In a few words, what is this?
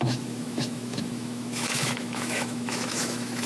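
paper handling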